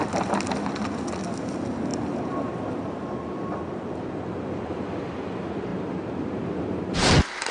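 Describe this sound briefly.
A herd of reindeer running in a corral, many hooves clattering under short shouting voices, easing into a steadier noise.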